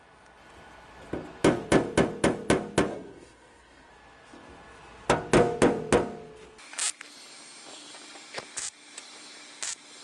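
Body hammer tapping a thin 18-gauge steel patch panel to bring it flush: two quick runs of ringing metallic taps, about seven strikes and then about five. A few short, sharp bursts follow near the end.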